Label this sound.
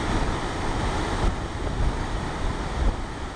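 waterfall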